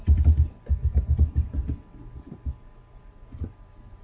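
Computer keyboard typing: a quick run of keystrokes with dull, thumpy low clicks for about two seconds, then a couple of single clicks.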